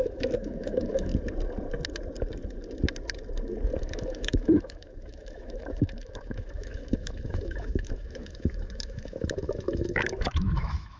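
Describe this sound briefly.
Underwater camera audio while free-diving: a muffled water rumble with scattered sharp clicks and crackles throughout.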